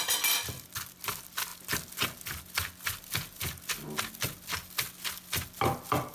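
Rapid, even chopping with a knife on a cutting board, about four strokes a second, with a few heavier knocks near the end.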